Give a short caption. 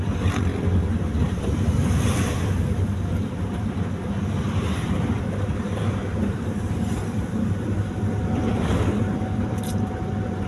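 Steady road and engine rumble of a vehicle travelling along a highway, with wind noise on the microphone and several brief swells of noise as traffic goes by.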